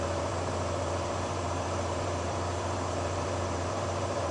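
Tornos Swiss-type sliding-headstock cam lathe running through its machining cycle: a steady low mechanical hum with a fainter constant whine above it.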